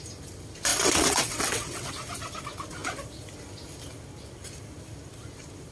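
Pigeon flapping its wings in a short loud flurry about half a second in, trailing off into fainter flutters.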